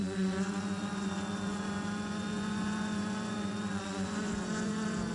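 F450 quadcopter's four electric motors and propellers running loudly at hover, heard close up from a camera on the frame: a steady multi-tone hum whose pitch shifts slightly near the start and then holds nearly level.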